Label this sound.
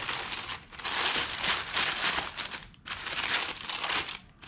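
packing paper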